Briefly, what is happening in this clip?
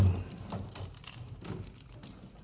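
A custom wiring harness, with its plastic fuse and relay boxes and corrugated plastic conduit, rattling and clattering as it is pulled by hand off a car's firewall.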